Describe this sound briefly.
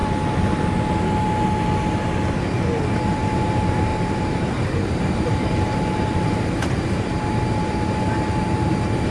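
Steady cabin noise inside a Boeing 787 Dreamliner on approach with flaps extended: an even rush of air and engine noise with a steady whine above it.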